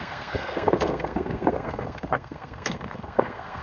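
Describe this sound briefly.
Steady rushing ride noise from a bicycle on a paved path: wind on the microphone and rolling road noise, with a few sharp clicks.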